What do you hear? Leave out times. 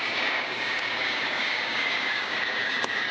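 Xian Y-20A transport's four D-30KP-2 turbofan engines on a low overhead pass: steady jet noise with a high whine that slowly falls in pitch as the aircraft goes by.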